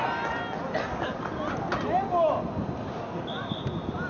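Voices shouting calls across an outdoor soccer field during play, with a short, steady high tone near the end.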